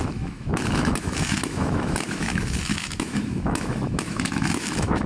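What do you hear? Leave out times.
Fireworks display, many shells and comets fired in quick succession: a dense, unbroken run of overlapping bangs and crackles.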